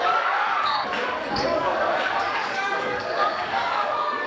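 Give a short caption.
Live basketball game sound in a gym: a crowd's voices chattering and calling out, echoing in the hall, with a basketball dribbled on the hardwood floor in several thuds.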